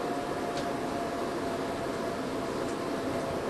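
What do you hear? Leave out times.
Osaka Monorail car running, heard from inside the cabin: a steady rumble and hiss of the rubber tyres on the track beam, with a faint motor whine that sinks slightly in pitch as the train nears the station, and a couple of light clicks.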